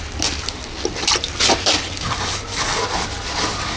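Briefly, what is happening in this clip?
A large whitewash brush scrubbing lime wash onto rough wooden boards.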